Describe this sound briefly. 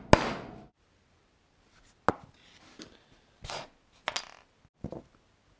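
Hand-tool work on a home-made copper cable lug being crimped with locking pliers on a bench: a handful of irregular sharp knocks and clacks.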